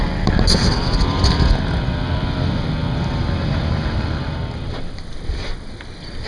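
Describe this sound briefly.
A few faint clicks and knocks from a hand-held camera being moved about, over a quiet background.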